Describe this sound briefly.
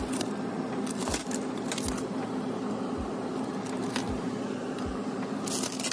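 Steady hum of a glass-door supermarket freezer case.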